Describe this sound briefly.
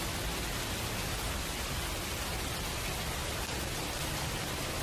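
Steady recorded rain.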